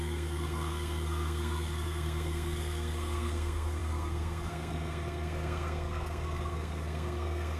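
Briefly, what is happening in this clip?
Cat 305.5E2 mini excavator's diesel engine running steadily while the machine digs and dumps dirt.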